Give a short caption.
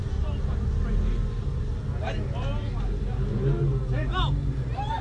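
A car engine idling steadily, with indistinct voices of people talking around it.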